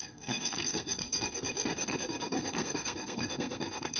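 A small file rasping in rapid short strokes over the edge of a metal beer-bottle cap, taking off burrs around drilled holes, with a louder stroke near the end.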